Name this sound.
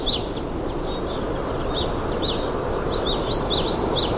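bird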